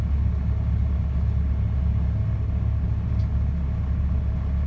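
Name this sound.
boat engine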